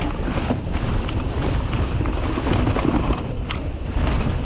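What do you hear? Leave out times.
A mountain bike ridden fast down a dirt trail: wind buffeting the microphone over the tyres' rumble, with frequent short knocks and rattles from the bike over bumps.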